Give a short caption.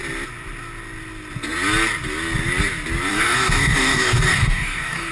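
Quad ATV engine revving up and down as it is ridden over a rough dirt trail.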